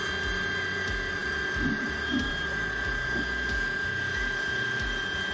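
Xenon HPW410 electric high-pressure washer running with a steady high whine, its jet hissing as it sprays a scooter's wheel and bodywork in a rinse.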